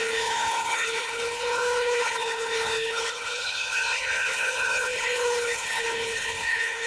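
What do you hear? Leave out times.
Trim router with a round-over bit running and cutting along the edge of a wooden frame: a steady high whine whose pitch wavers slightly as the bit takes the cut.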